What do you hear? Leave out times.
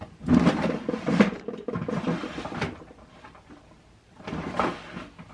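Drawers and cupboards opened and shut and their contents rummaged through, in several separate bursts of clattering, during a search for a missing item.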